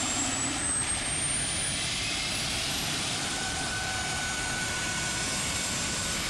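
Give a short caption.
Rover 1S60 gas turbine engine running loud.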